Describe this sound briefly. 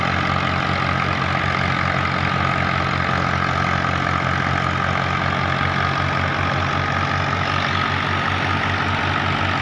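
Ghazi tractor's diesel engine running steadily, driving a wheat thresher, with the thresher running over the engine's beat.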